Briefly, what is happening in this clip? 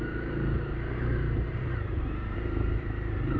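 Honda CRF250 Rally's single-cylinder engine running steadily under riding load.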